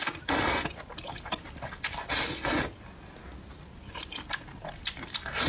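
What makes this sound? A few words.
slurping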